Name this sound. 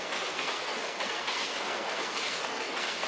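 freight train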